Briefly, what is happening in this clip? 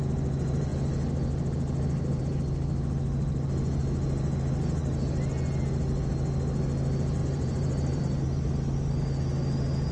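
Helicopter in flight: the rotor and engine give a steady, loud drone, with a thin high whine that slowly creeps up in pitch.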